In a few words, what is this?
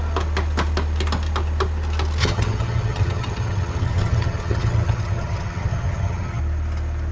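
drill rig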